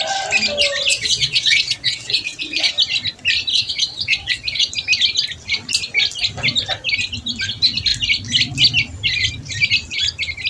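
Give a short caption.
A brood of francolin (teetar) chicks peeping while they feed, many short high cheeps overlapping in a continuous chatter.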